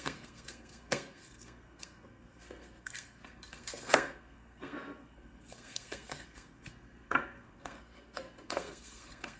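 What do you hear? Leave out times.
Dishes and food containers being handled on a table: scattered knocks and clatters.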